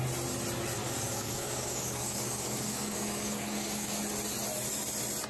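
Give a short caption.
A Kärcher pressure washer spraying degreaser foam onto car floor carpet.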